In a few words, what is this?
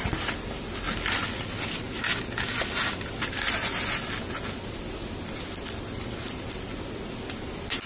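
zipper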